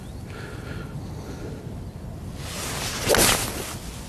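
A golf five iron swung at the ball: a short swish of the swing, then one sharp crack of the clubface striking the ball a little over three seconds in.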